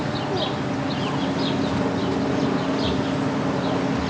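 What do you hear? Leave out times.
Birdsong.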